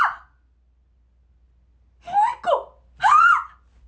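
A young woman's high-pitched excited squeals: one loud squeal at the start, two short cries a little past the middle, then another loud rising-and-falling squeal near the end.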